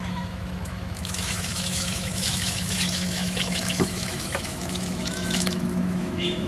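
Water poured in a stream into a wide pan of sautéed chicken curry and potatoes, splashing into the thick masala to make the gravy; the pouring starts about a second in and eases off near the end.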